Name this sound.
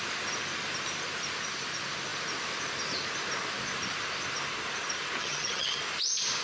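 bird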